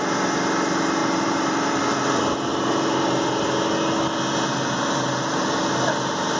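Water tanker truck's engine and pump running steadily while the truck sprays water through its roof-mounted monitor nozzle.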